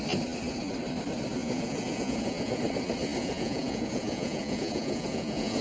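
Aircraft engine running with a steady, even noise, and a short sharp click about half a second in.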